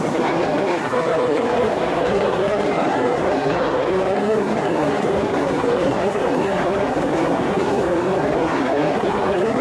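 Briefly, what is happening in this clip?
Rough storm surf breaking and washing up a sandy beach, with strong wind blowing across the microphone. A steady, continuous rushing noise with no letup.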